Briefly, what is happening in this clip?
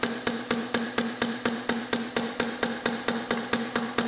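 Compressed-air model of an inverted hit-and-miss engine running in straight four-stroke mode.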